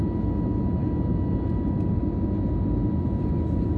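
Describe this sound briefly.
Airbus A320neo cabin during the climb after takeoff: the jet engines' steady, even roar heard from inside the cabin, with a constant high tone running through it.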